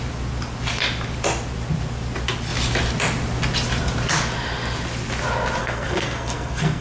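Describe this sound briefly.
Tarot cards being drawn from the deck and laid down one by one on a cloth-covered table.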